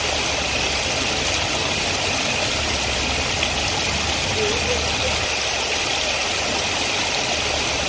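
Steady outdoor background noise: an even hiss with a low rumble underneath and no distinct events.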